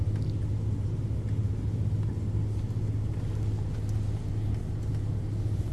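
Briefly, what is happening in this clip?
Steady low drone of a ship's engine machinery, running evenly throughout.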